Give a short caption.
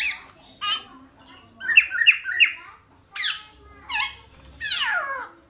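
Caged kepodang timur, an oriole, calling over and over.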